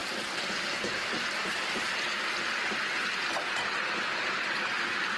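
Pieces of tofu deep-frying in hot oil in a wok: a steady, dense sizzle as the water in the tofu boils off in the oil.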